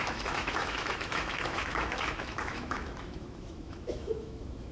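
A crowd applauding, a dense patter of many hands clapping that dies away about three seconds in.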